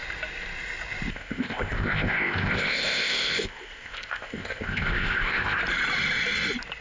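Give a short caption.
A scuba diver's regulator breathing underwater.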